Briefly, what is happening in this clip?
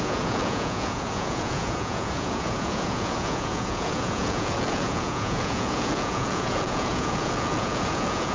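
Wind rushing over the microphone on a Honda CBR125 motorcycle riding at speed, with its single-cylinder engine running underneath.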